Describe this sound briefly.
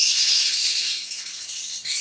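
Many caged lovebirds chattering, a dense, constant high-pitched twittering.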